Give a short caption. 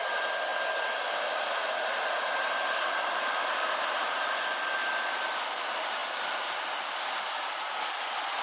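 Turbine engine and coaxial rotors of a 1/5-scale RC Kamov Ka-32 model helicopter running as it hovers and sets down, a steady rushing hiss with a thin high whine.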